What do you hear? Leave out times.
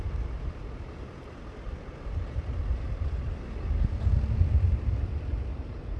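Chevrolet Silverado 2500 HD pickup driving slowly past while towing an enclosed tandem-axle trailer: a low, uneven engine and road rumble.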